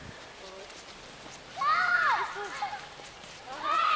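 A young child's high-pitched voice calls out, rising and falling in pitch, about two seconds in, and again near the end; in between, only quiet outdoor background.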